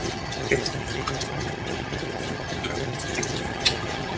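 A bathroom sink tap running steadily while the face is rinsed with handfuls of water, with a few small splashes and drips: alum being rinsed off the face after a shave.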